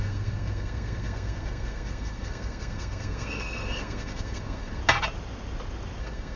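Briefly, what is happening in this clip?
Paintbrush rubbing silver shimmer watercolour onto paper, a faint scratching.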